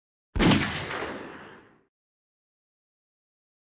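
A single shot of Buffalo Bore 200-grain .45 Colt hollow point fired from a Taurus Judge revolver into ballistic gelatin: one sharp report about half a second in, which rings out and fades over about a second and a half.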